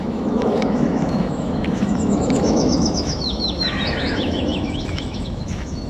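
A songbird singing a quick run of notes that falls in pitch, about two seconds in and lasting a couple of seconds, with shorter bird calls around it. Under it a steady low rumble and faint regular steps on a dirt forest path.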